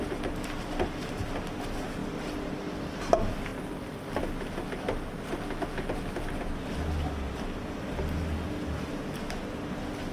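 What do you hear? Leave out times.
Water spinach, tempeh and egg sizzling in a hot wok as they are stir-fried with a slotted metal turner.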